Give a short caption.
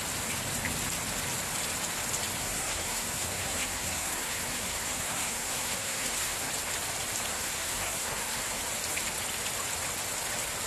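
Steady, even rain, with occasional single drops ticking close by.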